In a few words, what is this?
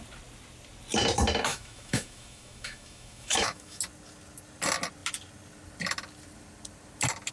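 tongs and pot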